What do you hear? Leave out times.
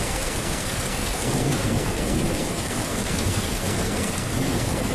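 Steady rain falling on a wet surface.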